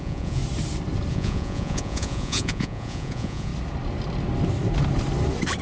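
Car driving slowly on a snow-covered road on Dębica Frigo HP2 winter tyres, heard from inside the cabin: a steady low rumble of engine and tyres on snow, with a few short crackles.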